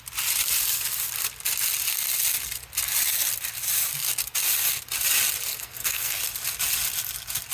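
White art tissue paper (Art Spectra) rustling and crinkling in irregular strokes as hands spread it out and smooth it flat over a paint-inked gel printing plate.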